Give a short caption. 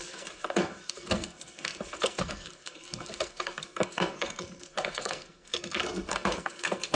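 Chain-style geode cracker biting into a geode: a run of irregular clicks and crunches.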